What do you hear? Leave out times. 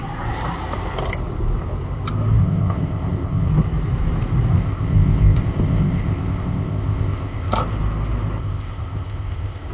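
Car engine and tyres on a wet road as the car pulls away from traffic lights.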